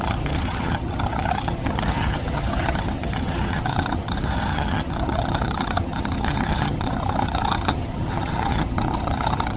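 Domestic cat purring steadily up close while being stroked.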